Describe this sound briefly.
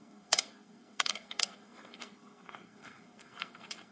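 A cat pawing at a rug, claws scratching: a scatter of light scratches and sharp clicks.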